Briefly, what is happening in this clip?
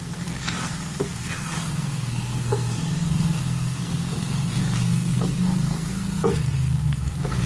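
Eggs and diced tomatoes sizzling in a frying pan as a wooden spatula stirs and scrapes them, with a few sharp knocks of the spatula against the pan.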